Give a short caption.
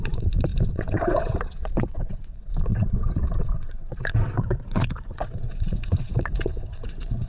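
Water gurgling and sloshing around an underwater camera, with a steady low rumble and scattered sharp clicks and knocks.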